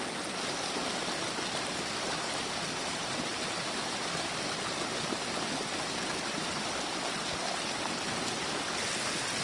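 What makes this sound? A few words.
stream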